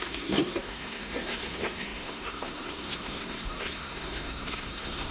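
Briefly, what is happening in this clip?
Water running steadily from a tap, as at a sink.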